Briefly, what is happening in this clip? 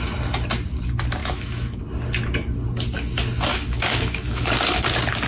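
Plastic candy bags crinkling and rustling as they are handled.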